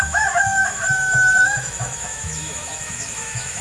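A rooster crowing once, about two seconds long, rising at the start and then held on one note.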